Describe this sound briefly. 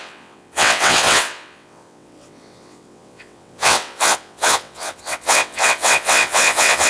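Cordless drill spinning a socket on a strut's top shaft nut, run in short trigger pulses to loosen and back the nut off while the coil spring is held compressed.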